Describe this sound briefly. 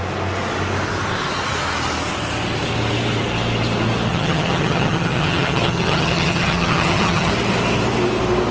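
Heavy road traffic.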